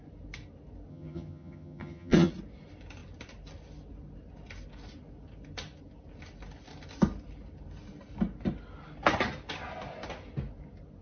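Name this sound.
drill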